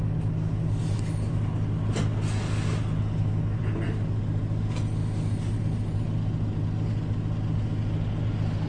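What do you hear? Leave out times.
Isuzu Erga Mio city bus's four-cylinder diesel idling steadily while the bus stands, heard from inside the cabin.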